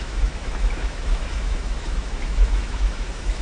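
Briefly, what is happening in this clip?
Kayak on the move down a shallow river: water rippling and lapping against the hull as it is paddled, under a low, unsteady rumble, with a few faint ticks.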